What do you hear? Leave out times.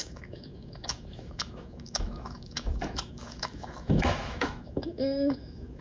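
Person chewing a mouthful of instant ramen noodles close to the microphone, with many small wet mouth clicks.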